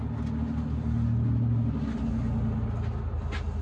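An engine running with a low hum, loudest a second or two in, then dropping to a lower pitch at about two seconds. A faint click comes near the end.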